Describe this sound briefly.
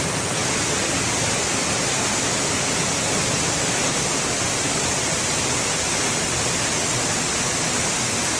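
Underground waterfall inside a cave: a steady, unbroken rush of falling water.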